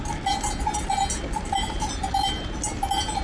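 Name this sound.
cowbell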